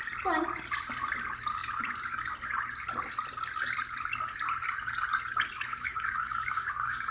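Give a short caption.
Steady running water in an indoor pond, an even trickling hiss.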